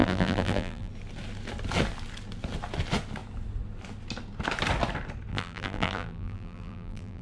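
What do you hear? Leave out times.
Plastic packaging being crinkled, torn and handled, with scattered clicks and knocks of objects on a hard floor.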